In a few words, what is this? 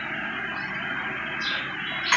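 spoon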